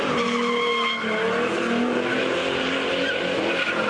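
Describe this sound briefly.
A Ford Mustang revving hard while spinning donuts, its rear tyres squealing continuously.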